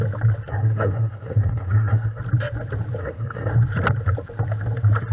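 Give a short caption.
Muffled, uneven low rumble of a race boat's outboard engine idling, rising and falling throughout.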